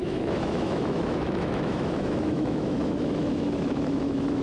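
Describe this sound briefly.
Yamaha R6 sport bike's inline-four engine running at high revs at speed, under heavy wind rush on the microphone.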